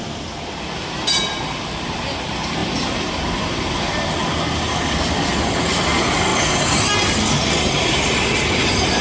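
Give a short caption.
Heritage electric tram rolling along street rails.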